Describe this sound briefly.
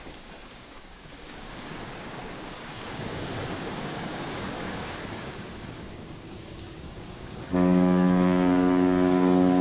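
Sea surf and wind building gradually.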